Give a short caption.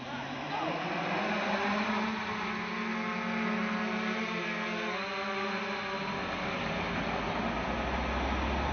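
Electric eight-rotor multicopter camera drone spinning up and flying.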